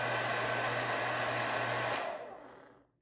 Sound effects > Objects / House appliances
MACHAppl-Samsung Galaxy Smartphone, CU Revlon Hair Dryer, On, Run at Medium Speed, Off Nicholas Judy TDC
A revlon hair dryer turning on, running at medium speed and turning off.
hair-dryer, medium-speed, Phone-recording, run, turn-off